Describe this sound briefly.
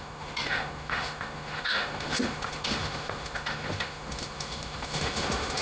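Two Shiba Inu puppies play-fighting: irregular scuffling and claw clicks on a hard floor.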